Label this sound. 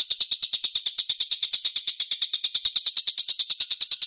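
kingfisher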